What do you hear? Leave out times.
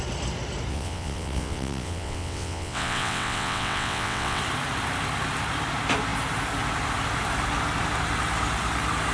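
Heavy diesel truck engines running steadily.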